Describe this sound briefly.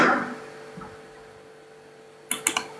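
Breathy noises and small clicks from a man sitting close to a phone microphone.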